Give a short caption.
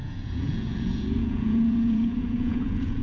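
Truck driving on a dirt trail: a steady low rumble of engine and running gear.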